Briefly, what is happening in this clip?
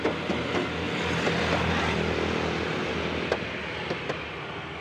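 Fingers tapping and knocking on the steel body panels of a 2004 Honda CR-V, many short sharp taps. This is the check that the panels are still bare metal and not filled.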